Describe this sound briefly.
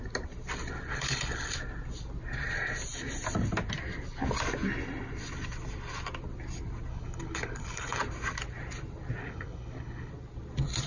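Paper and sticker handling on a planner page: scattered light taps, clicks and short crinkly rustles as stickers are positioned and pressed down.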